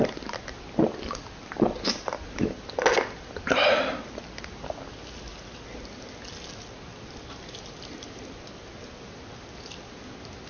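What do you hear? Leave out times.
A sharp click.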